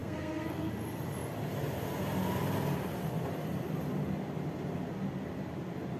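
A person eating instant noodles with a fork, slurping and chewing, over a steady rumbling background noise.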